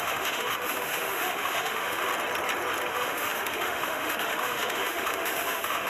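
Carnival horse-racing arcade game running, a steady mechanical whir as its toy racehorses advance along the track.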